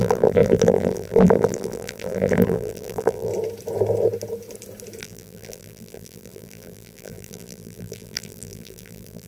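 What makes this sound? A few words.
water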